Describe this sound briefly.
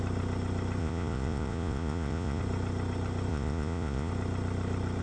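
Car engine idling steadily with the air conditioning switched on, the A/C now working after a blown fuse was replaced.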